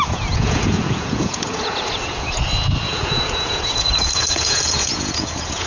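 Beagles working silently through dry grass and brush, not baying: soft rustles and a few light clicks of stems. A short chirp sounds just after the start, and a faint high trill runs through the middle.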